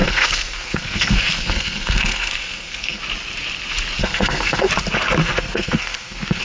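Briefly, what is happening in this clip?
Downhill mountain bike rolling fast over a dry dirt track: tyres crunching and hissing on dirt and gravel, with frequent clattering knocks from the bike over bumps, heard through a helmet-mounted camera.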